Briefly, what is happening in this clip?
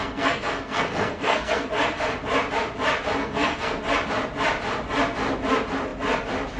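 Handsaw cutting a white laminated board.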